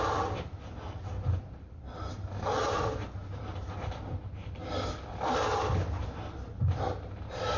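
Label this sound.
breathing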